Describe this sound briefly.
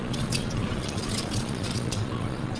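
Climbing gear on a climber's harness, quickdraws and carabiners, clinking in a scatter of light metallic clicks as he moves, over a steady low hum.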